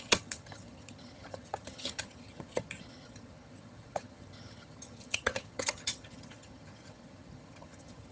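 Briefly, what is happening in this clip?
Scattered light clicks and taps, some in quick clusters, from a sewn book block with thin wooden boards being handled and set down on a workbench.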